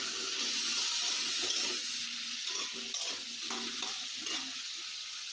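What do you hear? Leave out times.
Potato pieces sizzling in hot oil in a metal kadai, with a metal spatula repeatedly scraping and stirring them against the pan.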